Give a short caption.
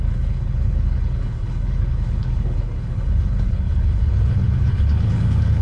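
Motorhome's gasoline engine running under way, heard from inside the cab, freshly fitted with a new distributor.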